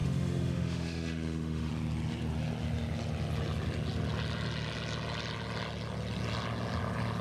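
Suzuki car engine of a Beneš-Mráz Be.60 Bestiola replica running at low power with its propeller turning as the light plane taxis on grass. The engine note slides down over the first couple of seconds, dips again in the second half and climbs back near the end.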